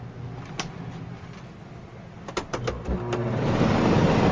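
A few sharp clicks, then an RV rooftop air conditioner starting up: the rush of its fan swells steadily over the last second and a half, over a steady low hum from the other unit already running.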